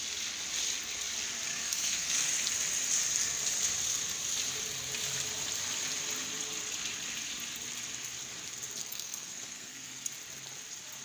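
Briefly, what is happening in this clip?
Steady rain falling on a wet paved street, with scattered drops tapping.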